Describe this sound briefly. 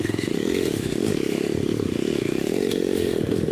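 Hero motorcycle's small engine running at low speed, its pitch rising and falling as the throttle is worked while the bike is walked through mud.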